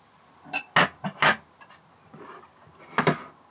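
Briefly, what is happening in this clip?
Metal lathe parts knocking and clinking together as they are handled: the round bed rails of an Emco Unimat SL tapping against each other and against the saddle casting.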